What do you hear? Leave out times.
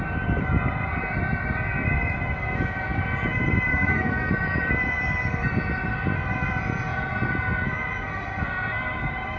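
Church bells of two churches ringing together for the eve of Sunday, a dense mix of overlapping, sustained ringing tones, over a low rumbling noise.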